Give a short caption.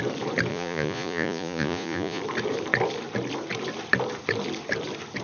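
Electrolysis water draining from a John Deere 630 gas tank's outlet pipe and splashing onto grass.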